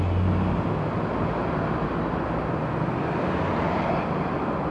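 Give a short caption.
Road traffic with a vehicle engine running.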